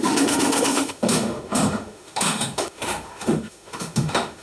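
Cordless drills being set one after another into the slots of a plywood holder: plastic drill housings knocking and clattering on the wood, a quick cluster of clicks in the first second, then about two separate knocks a second.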